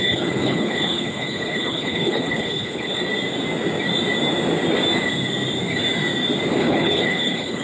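Night ambience: a steady, high-pitched insect chorus holds a constant pitch over a low, uneven background rumble that swells now and then.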